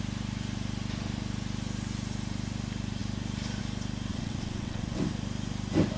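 Steady low hum, with a few short voice-like calls about four and a half and five and a half seconds in.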